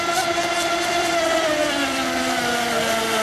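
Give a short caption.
Radio-controlled model speedboat running flat out across the water, a steady motor note whose pitch slowly falls as the boat moves away.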